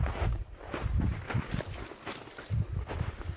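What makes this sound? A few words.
footsteps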